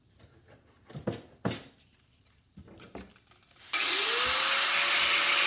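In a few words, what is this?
angle grinder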